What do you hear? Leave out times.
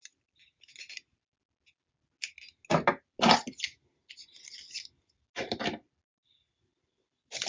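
Handling noise from a hard plastic Beyblade top being turned in the hand and set down on a wooden tabletop: scattered clicks and rustles.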